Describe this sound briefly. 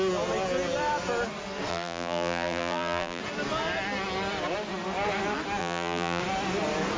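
Several motocross bikes racing on a dirt track, their engines revving up and down with a constantly wavering pitch as they pass, corner and jump.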